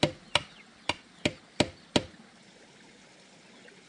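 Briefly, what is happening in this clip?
Hammer blows on bamboo posts and a wooden peg.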